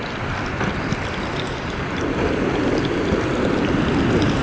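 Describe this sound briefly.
Ocean surf breaking against shoreline rocks and washing across a concrete walkway, with spray and wind buffeting the microphone.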